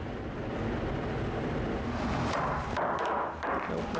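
Pool balls knocking together on a billiard table: a cluster of sharp clicks with a rattling clatter starting about two and a half seconds in, after a stretch of low steady background noise.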